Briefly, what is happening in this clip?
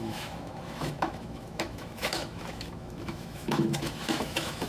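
Corrugated cardboard mailer being handled and its flaps pulled and folded open: irregular scraping and rubbing with several sharp clicks.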